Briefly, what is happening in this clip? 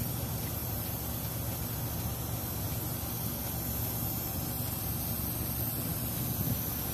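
Truck engine idling steadily, with a constant hiss of escaping air from an air leak in the engine compartment.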